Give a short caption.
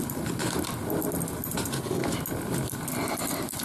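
Light, scattered clicks and taps of fingers handling a camcorder's opened metal case and its removed pouch battery.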